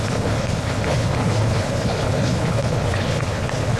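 Steady engine rumble and road noise from the camera motorbike riding just ahead of the racing cyclists, with a few faint clicks.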